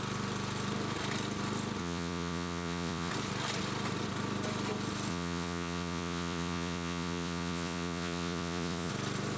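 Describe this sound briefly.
Small engine on a homemade towable backhoe running steadily, driving the hydraulics as the boom and bucket move, with a few sharp clicks and knocks through it.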